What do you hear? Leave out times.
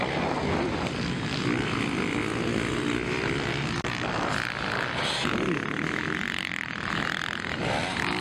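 Motocross dirt bikes racing on the track, their engines revving up and falling back again and again as they climb jumps and ride the bumps.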